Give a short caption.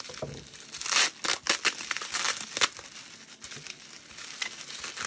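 Plastic wrapping crinkling and tearing as it is cut with scissors and pulled open by hand.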